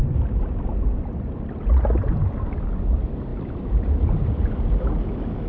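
Underwater ambience: a low, muffled rumble and wash of sea water, swelling a few times.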